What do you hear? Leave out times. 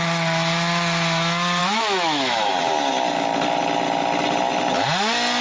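Stihl MS201T top-handle chainsaw, a two-stroke with a modified muffler and advanced ignition timing, crosscutting a log. The engine runs steady under load in the cut.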